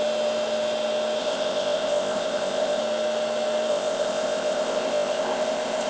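Handheld heat gun blowing hot air to shrink heat-shrink tubing on soldered battery wires: a steady rush of air with a constant hum. Near the end it is switched off and the hum falls away as the fan winds down.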